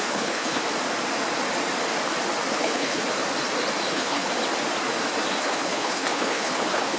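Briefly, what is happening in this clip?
Mountain stream rushing: a steady, even wash of running water that does not change.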